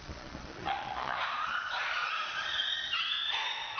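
Caged street-dog puppies whining and yelping in long, high-pitched, overlapping cries, starting about a second in, begging as food bowls are lowered into their cage.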